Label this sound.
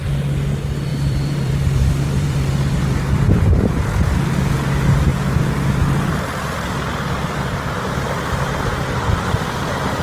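autogyro engine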